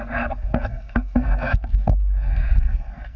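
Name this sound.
kayak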